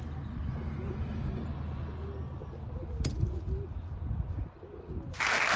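Hens in a nest box making low, crooning murmurs over a steady low hum. About five and a half seconds in, a much louder burst of noise cuts in suddenly.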